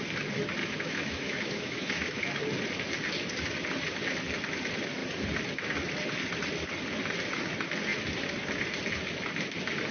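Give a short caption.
Steady rain falling on a paved street: an even hiss of many drops pattering on wet stone paving.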